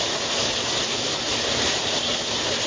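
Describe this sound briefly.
Steady faint hiss of room tone with no gunshot or other distinct event.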